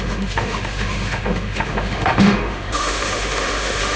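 Wooden spoon stirring and scraping thick frying masala and potatoes in a clay pot, with a louder knock of the spoon about halfway through. Hot oil sizzles steadily in the second half.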